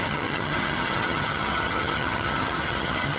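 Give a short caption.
Electric multiple unit creeping through a carriage washing plant: a steady hiss of spraying water and turning brushes over the train's steady hum, with a few short low rumbles.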